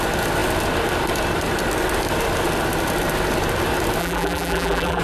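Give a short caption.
Small canister gas stove burner hissing steadily under a frying pan of takoyaki as they heat through, with faint sizzling and a few light clicks.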